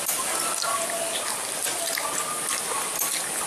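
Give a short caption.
A toddler chewing chicken held in the hand: faint, scattered mouth clicks over a low steady hiss.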